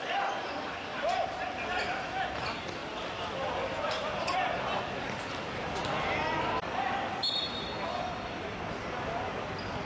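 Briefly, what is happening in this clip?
Amateur footballers shouting and calling to each other, with the ball being kicked and bouncing on a hard court.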